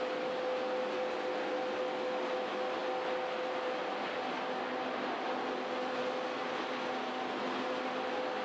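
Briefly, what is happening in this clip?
Corn stick production machinery running steadily: a loud, even machine noise with two steady whining tones held throughout.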